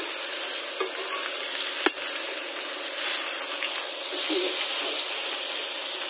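Chicken leg pieces sizzling steadily as they fry in hot ghee in a pan, with two sharp clicks of the metal tongs against the pan as the pieces are turned over.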